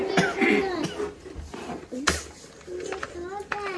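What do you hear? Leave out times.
Young children's voices talking quietly, with a few short sharp clicks.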